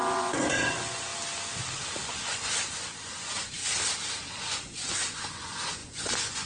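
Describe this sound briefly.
Beef sizzling in a carbon-steel wok while a metal spatula scrapes and clatters against the pan as the meat is stirred and tossed.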